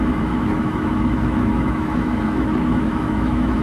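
Steady low machine-like hum with a constant low rumble and faint hiss, the background noise of a room with something running.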